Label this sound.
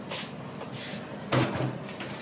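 hand tools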